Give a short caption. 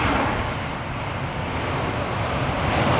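Boeing 737 jet airliner's engines roaring past, with a deep rumble underneath.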